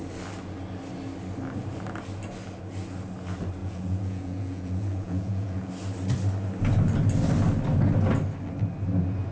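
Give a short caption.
Detachable gondola ride heard from inside an eight-seat Doppelmayr cabin.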